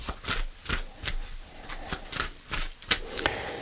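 A tarot deck being shuffled by hand: quiet, irregular clicks and flicks of cards.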